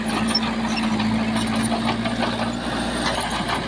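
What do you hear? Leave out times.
Diesel engine of heavy earthmoving machinery running steadily.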